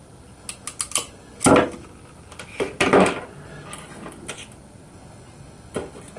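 Ratchet crimping pliers clicking as a terminal is crimped onto a wire: a few quick clicks about half a second in, then two louder clacks as the tool is handled and put down on the bench, followed by a few faint handling ticks.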